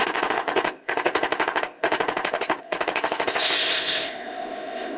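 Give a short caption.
Hammer tapping a thin aluminium strip over a small steel anvil to bend it into a curve.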